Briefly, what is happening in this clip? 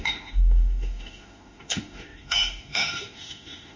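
Close-up eating sounds.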